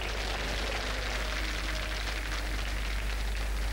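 Studio audience applauding, a steady dense patter of many hands clapping that eases slightly as it goes on.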